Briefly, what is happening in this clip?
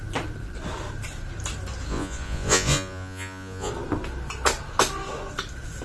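Snail shells clicking and tapping against each other and a dish while being eaten: about a dozen sharp clicks at uneven intervals.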